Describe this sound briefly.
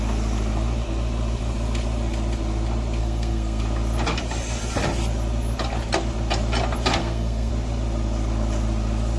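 JCB 3DX backhoe loader's diesel engine running steadily under digging work.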